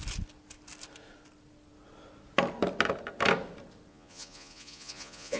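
Pages of a Bible being leafed through by hand: a dull bump as the book is handled, then a few quick rustles and knocks about two and a half seconds in, over a faint steady hum.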